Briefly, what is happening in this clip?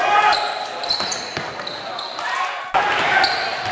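Basketball game in a large gym: a ball bouncing on the court amid players' and spectators' voices echoing in the hall.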